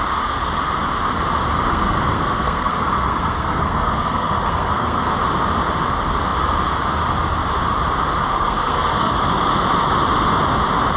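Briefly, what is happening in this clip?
A steady, even rushing hiss with no swells, knocks or other distinct events.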